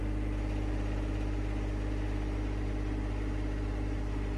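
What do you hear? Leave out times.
John Deere 2025R compact tractor's three-cylinder diesel engine running steadily while it carries a log on its front loader.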